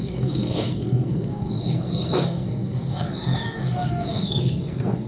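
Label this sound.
bird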